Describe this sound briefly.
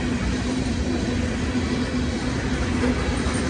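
Covered hopper cars of a freight train rolling past: a steady rumble of steel wheels on rail with a constant low hum.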